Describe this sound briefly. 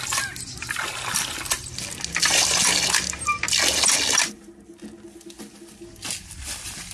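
Water from a cast-iron hand pump pours and splashes into a clay bowl of potatoes, with sharp clicks and knocks as the pump is worked.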